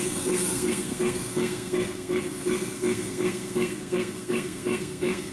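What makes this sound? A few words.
model train sound unit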